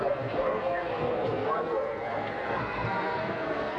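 Football stadium crowd: a steady din of many voices, without a break.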